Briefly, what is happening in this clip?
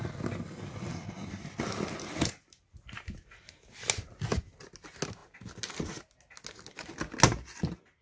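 Scissors slitting clear packing tape along the top of a cardboard box, with scraping and crinkling of the tape.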